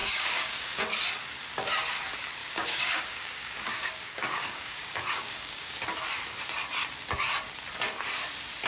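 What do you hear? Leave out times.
Metal spatula and bench scraper scraping and clacking on the steel cooktop of a Blackstone flat-top griddle as fried rice is chopped, turned and pushed into a pile, over a steady sizzle of frying.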